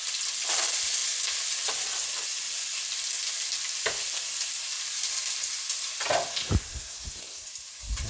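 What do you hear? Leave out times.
Chopped onions sizzling in hot oil in a stainless steel pot, just tipped in. A few sharp knocks of utensils against the pot.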